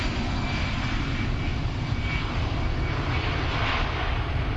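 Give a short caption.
Airbus A320 airliner's jet engines running steadily as the aircraft rolls past and moves away: a deep rumble with a faint whine.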